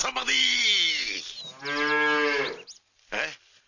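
Cow-like mooing: one long call falling in pitch, then a second call held steady, with a short sound just after.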